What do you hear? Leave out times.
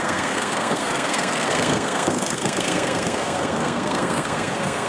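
Several go-kart engines running together as a pack of karts laps the track.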